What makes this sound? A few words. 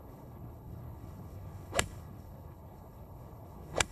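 golf shot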